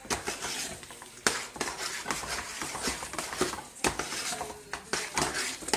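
Metal utensil vigorously beating mashed potato in a stainless steel pot: quick, irregular scrapes and clinks against the pot's sides as the purée is worked smooth.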